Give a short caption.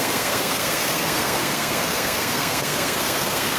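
Rocky stream tumbling over small cascades between boulders: a steady rush of white water.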